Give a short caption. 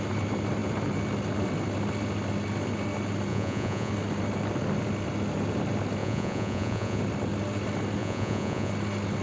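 New Holland 3630 Super Plus tractor's diesel engine running at a fixed hand-throttle setting while the tractor drives along the road: a loud, steady drone with a strong low hum that does not change.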